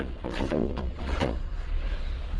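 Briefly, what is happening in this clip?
Knocks and clunks of someone making his way through a yacht's narrow keel tunnel.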